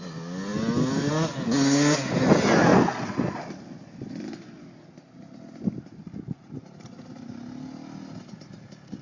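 Dirt bike engine, with a freshly rebuilt top end, revving hard. Its pitch climbs in several rising sweeps and is loudest about one to three seconds in, then it drops back to a quieter, more distant running with a brief swell near the end.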